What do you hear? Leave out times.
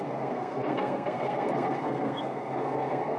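JR East E233-7000 series electric commuter train running, heard from inside a motor car: a steady rumble of wheels on rail.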